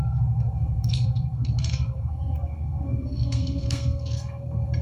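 Beads and nylon fishing line being handled while threading: a few soft clicks and rustles about a second in and again past the middle, over a steady low hum.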